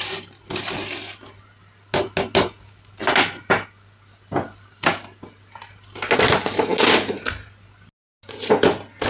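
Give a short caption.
Handling noises of a plastic toy figure and its cardboard box: irregular rustles, scrapes and knocks, with a faint steady low hum underneath.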